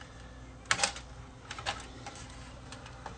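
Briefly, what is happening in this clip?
Irregular light clicks and taps of small plastic wire connectors being handled and pushed onto the circuit board of an opened cassette deck, joining the tape heads to the preamp.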